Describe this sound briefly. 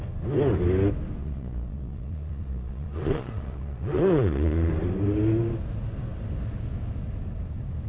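Motorcycle engine idling, broken by a series of throttle blips and revs that rise and fall back.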